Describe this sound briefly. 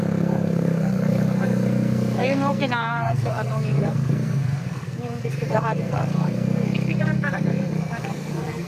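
Several people talking at once over the steady low hum of a motorcycle engine idling close by.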